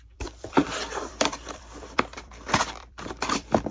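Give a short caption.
Paper and cardboard rustling and scraping in irregular short bursts as hands handle a paper packing slip and fold shut the flap of a white cardboard mailer box.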